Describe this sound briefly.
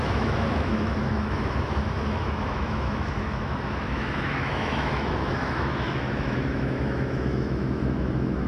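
Steady, loud road and wind noise from a motorcycle riding along a highway.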